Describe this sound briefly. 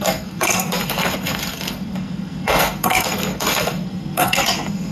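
A capsule espresso machine has a capsule loaded and its lever shut with a few clicks, one loud.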